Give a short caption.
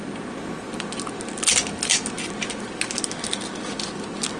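Hobby knife picking and cutting at tape wrapped around a circuit board: about a dozen sharp clicks, ticks and small crackles of tape tearing, spaced irregularly over a faint steady hum.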